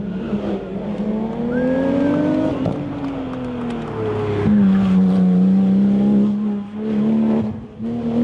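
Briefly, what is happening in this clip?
Race car engines at full throttle on a hill climb, revving up and dropping in pitch at each gear change.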